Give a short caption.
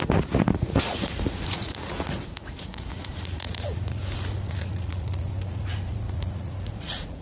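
Maltipoo puppy worrying a fabric bolster pillow: irregular scratching, rustling and snagging of cloth as it paws and bites at a loose thread.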